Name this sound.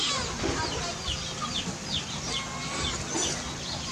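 cat, birds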